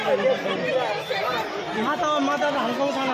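Several people talking at once, their voices overlapping in a steady babble of close-by chatter.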